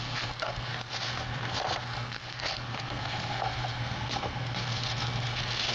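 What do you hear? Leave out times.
Crumpled paper and plastic wrappers crinkling and crackling as they are crushed by hand in a Lego-brick compactor, with irregular small clicks of the plastic bricks and mechanism.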